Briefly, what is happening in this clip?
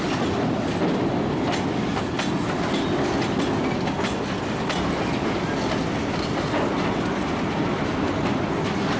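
Empty centerbeam flatcars of a freight train rolling past: a steady rumble of wheels on rail with frequent clicks as the wheels cross rail joints.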